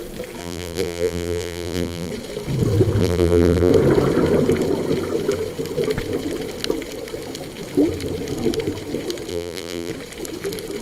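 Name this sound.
scuba bubbles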